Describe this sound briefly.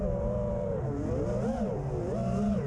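FPV quadcopter's motors and propellers whining, the pitch swinging up and down again and again with the throttle.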